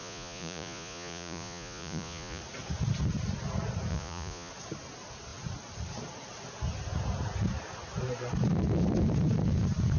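Wind buffeting the camera's microphone: a low, gusty rumble that comes in bursts from about three seconds in and holds steady over the last second and a half.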